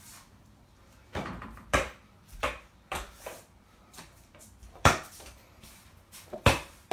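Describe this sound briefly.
A small ball hitting a mini over-the-door basketball hoop and the door behind it, and bouncing on the floor: irregular clusters of sharp knocks and thumps with short pauses between them.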